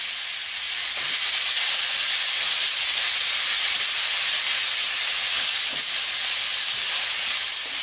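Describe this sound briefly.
Sliced cabbage, carrots, green peppers and onion sizzling as they are stir-fried in a hot wok and turned with a spatula. The hissing sizzle swells and eases in waves, with a few light knocks of the spatula early on.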